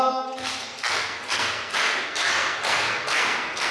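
A hall audience clapping together in time, a steady beat of about two claps a second, following a leader's hand signals in a clap-along practice; the claps stop near the end.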